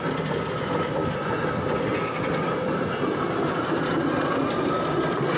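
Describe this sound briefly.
Philadelphia Suburban Transportation trolley No. 76 sounding its single-note horn in the grade-crossing signal: long, long, short, long. Before the horn the car's running rumble grows as it approaches, and after it the wheels rumble and click over the rails as it rolls past.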